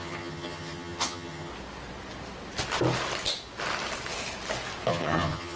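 Scissors snipping and handling plastic packaging on a new headset: a few short sharp clicks and rustles, the loudest clusters about two and a half and four and a half seconds in.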